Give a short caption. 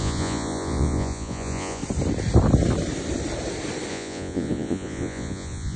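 Wind rushing over a moving microphone while riding downhill, mixed with the hiss and scrape of edges sliding over snow.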